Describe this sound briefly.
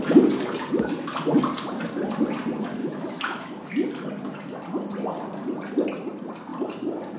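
Water sloshing and splashing in a stainless-steel hydrostatic weighing tank as a man goes fully under, with the bubbling of his breath as he exhales all his air for an underwater body-fat weighing.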